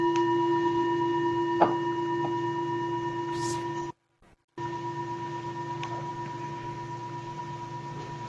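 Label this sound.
meditation bell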